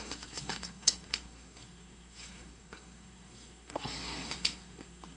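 Glossy chrome baseball cards handled between the fingers: faint scattered clicks and taps, with a brief rustle of cards sliding against each other about three and a half seconds in.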